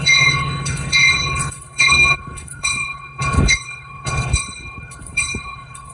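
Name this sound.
crossing bell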